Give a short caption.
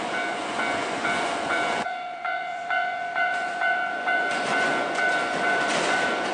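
Hankyu electric commuter trains passing close by, wheels clattering over the rail joints.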